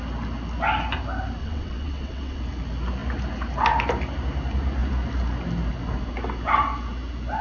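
A red plastic spoon stirring ramen noodles and broth in a stainless steel pot, scraping and squeaking briefly against the pot four times over a low steady hum.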